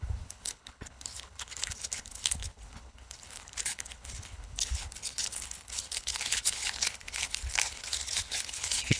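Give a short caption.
Thin foil wrapper being peeled off a Kinder Surprise chocolate egg.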